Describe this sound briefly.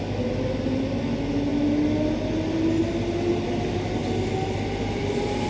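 Interior of a 1979-era Queensland Rail electric multiple unit on the move: the ASEA traction motors give a whine that rises steadily in pitch as the train accelerates.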